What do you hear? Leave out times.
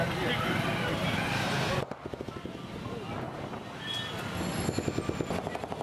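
Busy street noise: many people talking at once over passing traffic.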